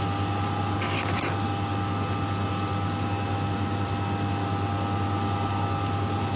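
Small plastic eyeshadow compact being handled and clicked open: a few light clicks, then one sharp snap about a second in. A steady faint hum runs underneath.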